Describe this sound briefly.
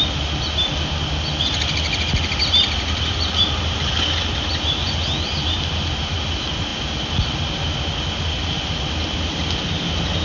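Pond-side evening ambience: a steady high insect drone, scattered short bird chirps, and a low hum underneath.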